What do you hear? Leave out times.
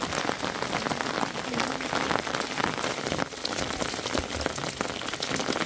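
Rain mixed with hailstones pattering steadily on roofs and ground, a dense patter full of sharp ticks.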